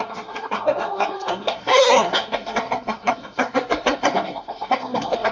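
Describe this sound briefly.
Aseel (Indian game) roosters calling in the coop.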